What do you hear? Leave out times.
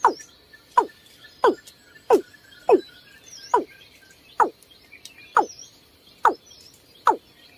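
Watercock calling.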